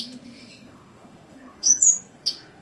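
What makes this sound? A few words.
bird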